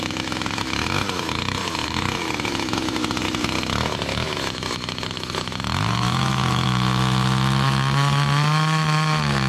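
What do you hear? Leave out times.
Gas chainsaw cutting brush and small saplings close to the ground.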